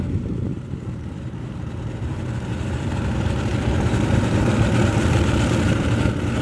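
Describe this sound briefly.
A Farmall 480 tractor's engine running under load as it pulls a weight-transfer sled over the dirt.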